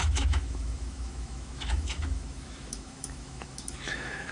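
Scattered clicks of a computer mouse and keyboard, a quick cluster at the start and then single clicks every second or so, over a faint low hum.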